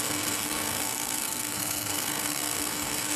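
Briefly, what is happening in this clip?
Welding arc of an HK-11W automatic pipe welding machine burning steadily along a pipe seam: an even hiss with a constant hum underneath, unbroken throughout.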